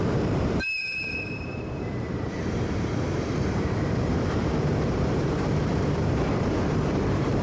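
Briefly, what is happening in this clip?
ED75 AC electric locomotive standing at a covered station platform with a steady hum.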